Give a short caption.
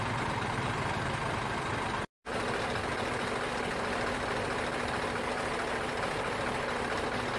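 Scania heavy truck's diesel engine idling steadily.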